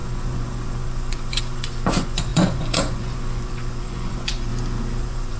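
Small sharp metallic clicks and scrapes from working loose the bent metal tabs and top mica spacer of a 6AU6 pentode's electrode assembly by hand: a cluster of clicks about two to three seconds in and two more near the end.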